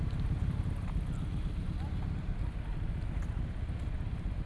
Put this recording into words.
Recording from Place de la Concorde - heavy traffic horns and sirens at Champs-Élysées. recorded with Soundman OKM + Sony D100, sound posted by Katarzyna Trzeciak